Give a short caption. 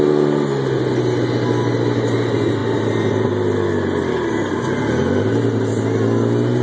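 Polaris RZR side-by-side's engine running while the RZR drives on a gravel road.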